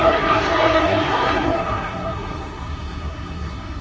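Nathan K5LA five-chime air horn on the leading GE Dash 9 locomotive, a steady chord that stops about two seconds in and fades out, leaving a low rumble.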